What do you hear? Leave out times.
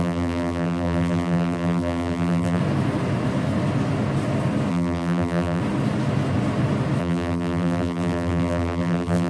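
Gas stove ring burner running on a high flame: a steady, unbroken low roar.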